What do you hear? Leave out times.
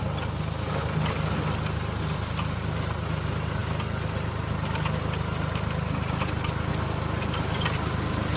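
Massey Ferguson tractor's diesel engine running steadily under load while its PTO-driven inter-row rotovator tills the soil, with scattered light ticks over the steady drone.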